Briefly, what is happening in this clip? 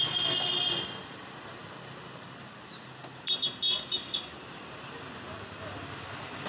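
Street traffic.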